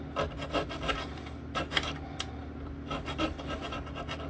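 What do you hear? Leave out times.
Small metal file rasping across the sharp fret ends on a bass guitar's rosewood fretboard, in groups of quick strokes with short pauses between, dressing down fret ends left sharp from the factory.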